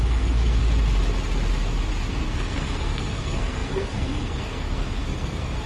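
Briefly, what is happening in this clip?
Heavy rain falling on a car's roof and windshield, heard from inside the moving car, over a low rumble of engine and wet road that swells and eases in stretches.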